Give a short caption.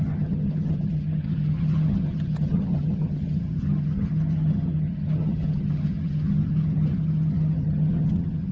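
A boat's engine running with a steady low hum, with wind buffeting the microphone.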